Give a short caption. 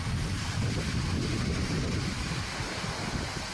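Small waves breaking and washing up a sandy, pebbly shore.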